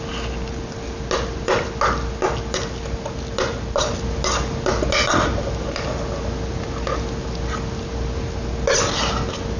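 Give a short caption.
A spoon scraping and clinking against the inside of a stainless steel pot as a thick cauliflower dough mixture is scooped out.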